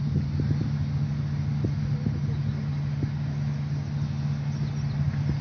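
Steady low hum of a diesel locomotive engine idling in the distance, with wind buffeting the microphone. A brief hiss comes near the end.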